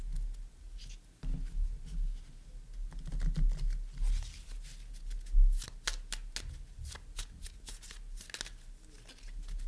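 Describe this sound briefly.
A deck of playing cards being shuffled by hand, with the two halves riffled together and the deck shuffled from hand to hand, in bursts of rapid flicking clicks and soft low thumps.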